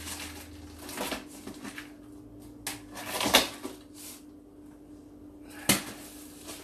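Small knife scraping and slicing through packing tape on a cardboard shipping box, then the cardboard flaps being torn free and pulled open, with a loud rip a little past halfway and a sharp cardboard knock about five and a half seconds in.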